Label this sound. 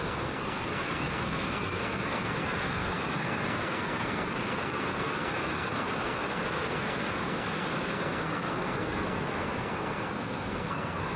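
ocean waves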